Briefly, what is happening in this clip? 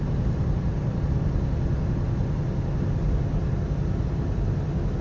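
Steady low rumble of a Kenworth T680 semi truck's engine and tyres cruising at highway speed, heard from inside the cab.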